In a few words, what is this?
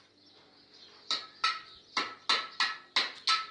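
tool striking brick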